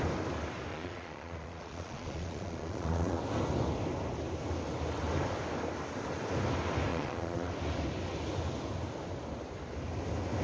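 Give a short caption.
Small sea waves breaking and washing up over a pebble beach.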